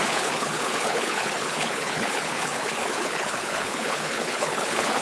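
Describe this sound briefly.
Shallow river water flowing over rocks, a steady rushing stream.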